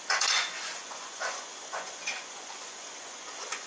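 Unboxing handling noise: a brief sharp clatter about half a second in, then a few faint taps and rustles as a small black cube stand and a cube box are handled.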